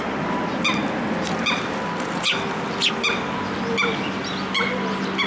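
Eurasian tree sparrows chirping: about eight short, sharp chirps at irregular intervals.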